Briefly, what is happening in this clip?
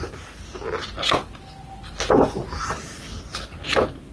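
Pages of a thick glossy photobook being turned by hand: about four short, soft rustles and flicks of paper.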